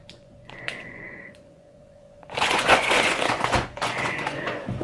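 Crinkling of a plastic cookie packet being handled, a dense rustle that starts about halfway through and lasts some two and a half seconds, after a few faint clicks.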